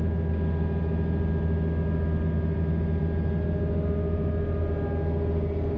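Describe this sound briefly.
Diesel engine of a Takeuchi TB260 mini excavator running steadily.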